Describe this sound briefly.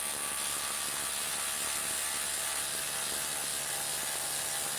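Milwaukee M18 Fuel brushless impact driver hammering without a break at a steady level as it drives a 10-inch screw into a wooden log.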